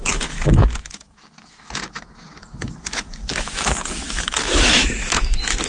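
Masking tape and masking paper rustling and crinkling as they are handled and pressed onto a fence panel, with a single low thump about half a second in.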